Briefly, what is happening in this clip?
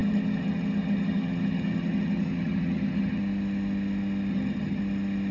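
Seaplane's propeller engines droning steadily, heard inside the cockpit.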